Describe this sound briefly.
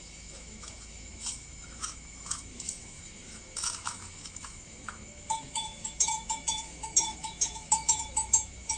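Small hand bell rung during the puja.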